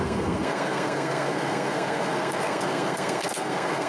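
Steady rushing of a blower fan, with a faint low rumble beneath it that stops under a second in. A few faint light clicks of handled metal parts come in the second half.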